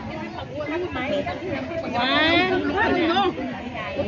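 Indistinct chatter of several people talking. One higher-pitched voice is loudest about two seconds in.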